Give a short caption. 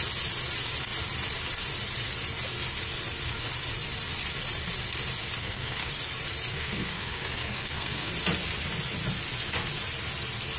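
Prawn fry sizzling faintly in a nonstick frying pan.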